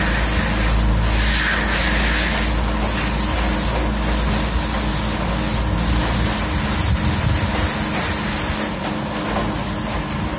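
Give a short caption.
Airbrush spraying paint, a hiss of air that comes and goes.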